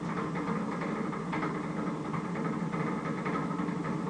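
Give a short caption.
Steady mechanical hum with a few faint, short clicks and knocks scattered through it.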